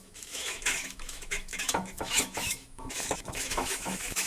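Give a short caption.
Cordless drill boring into the old rubber of a car's trailing arm bushing in a few short runs, its whine dropping in pitch each time it spins down.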